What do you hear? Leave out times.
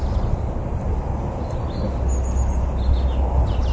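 Outdoor background noise: a steady low rumble, with brief high bird chirps now and then.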